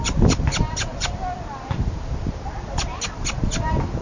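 Background voices with two quick runs of sharp clicks, about four a second: six near the start and four more about three seconds in.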